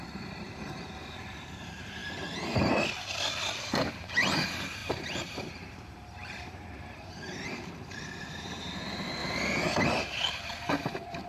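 Brushless electric motor and drivetrain of a DHK Zombie 8e 1/8-scale RC buggy on 4S, whining up and down in pitch with the throttle. Several sharp thuds of the buggy hitting the ground off jumps, the loudest about 2.5, 3.5 and 9.5 seconds in.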